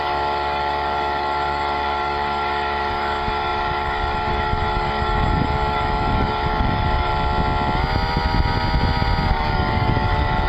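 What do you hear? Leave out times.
RC model boat's motor running steadily close to the deck-mounted camera.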